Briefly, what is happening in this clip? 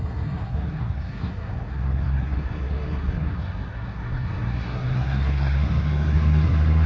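Road traffic: a steady rumble of passing cars and trucks.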